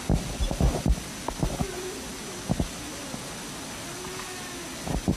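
A scatter of dull, low thumps and knocks at irregular intervals, bunched about half a second to a second in and again near the end.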